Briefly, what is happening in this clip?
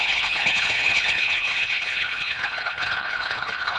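Ambient background soundtrack.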